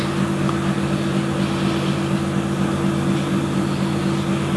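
A steady low mechanical hum with a faint hiss over it, unchanging throughout.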